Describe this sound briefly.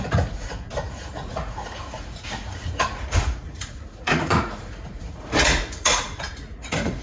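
Irregular clicks and knocks from handling a recessed ceiling light.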